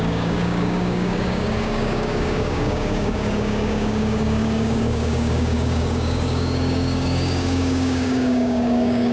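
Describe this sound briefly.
Turbocharged diesel engine of a 4.1 Limited Pro Stock pulling tractor, heard from the seat: idling with a pulsing beat.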